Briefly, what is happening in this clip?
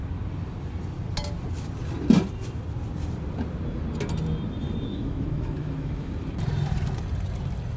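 Steady traffic rumble from the road.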